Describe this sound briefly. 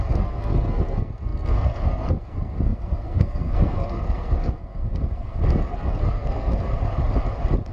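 Wind rushing over the microphone of a camera riding with a road bike at racing speed, with the rolling noise of bicycle tyres on asphalt. The sound is loud and steady, with brief dips.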